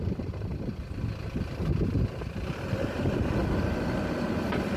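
Diesel engine of a Mahindra EarthMaster VX backhoe loader running while it digs with the backhoe arm: a low rumble that grows steadily louder, with a few sharp clicks near the end.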